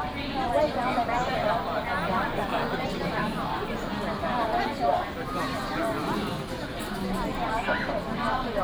HSR Taichung Station, Taiwan - Ticket counter at the station
Ticket counter at the station, Station message broadcast
Binaural recordings, Sony PCM D100+ Soundman OKM II
Taichung City, Wuri District, 站區一路(二樓大廳層), 17 February 2018, 09:47